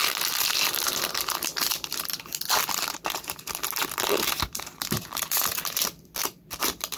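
Foil wrapper of a Pokémon Silver Tempest booster pack being torn open and crinkled, then the cards pulled out and handled. Dense crackling for the first couple of seconds, then sparser crinkles with one sharp crackle about three seconds in, thinning out near the end.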